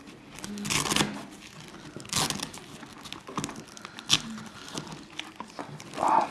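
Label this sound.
plastic wrapping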